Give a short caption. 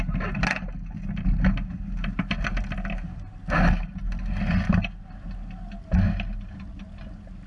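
Wind rumbling on the microphone and water splashing and rushing along a small sailboat's hull under sail, with scattered knocks and clicks.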